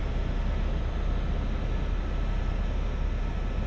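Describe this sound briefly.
Helicopter in flight heard from inside the cabin: a loud, steady drone of rotor and engine with a deep rumble and a thin, high whine held steady.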